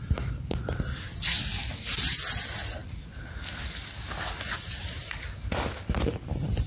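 Scuffing and rustling on dry beach sand, with a few sharp clicks and two longer hissing rushes, the louder one around the middle.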